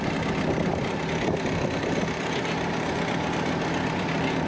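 Sewer jetter truck's engine idling steadily, a constant even hum.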